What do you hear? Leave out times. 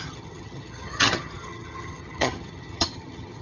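Kitchen utensils clinking.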